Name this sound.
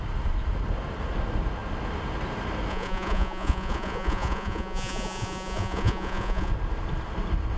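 dump truck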